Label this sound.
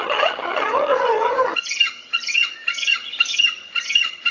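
animal calls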